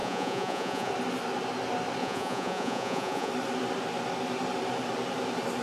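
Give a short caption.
Air conditioner's fan running steadily: an even hum with a few steady tones held over a soft rushing noise, unchanged throughout.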